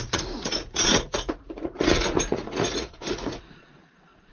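Metal hand tools clattering and scraping against one another in quick, irregular knocks for about three and a half seconds, as when a wrench is searched for. After a lull, a faint steady rush of water filling comes in near the end.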